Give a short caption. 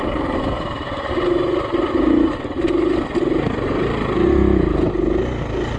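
Single-cylinder four-stroke dirt bike engine ridden at low speed, the throttle opened and closed in short bursts so that the engine note rises and falls repeatedly.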